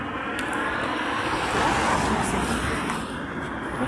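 A vehicle passing on the road, its noise swelling to a peak about halfway through and then easing.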